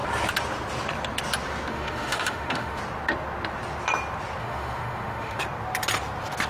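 Scattered sharp metallic clicks and clinks of a large socket and wrench working the front spindle nut on a Toyota Land Cruiser 100-series hub, backing the nut off during the wheel bearing preload adjustment. The clicks come at uneven gaps, the loudest a little under three and a half seconds in and again about a second later.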